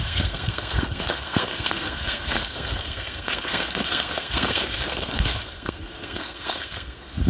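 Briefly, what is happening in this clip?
Footsteps of a hiker walking a forest trail.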